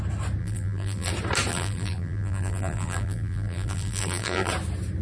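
Pen writing on paper, a run of faint scratching strokes with a sharper tick about one and a half seconds in, over a steady low hum.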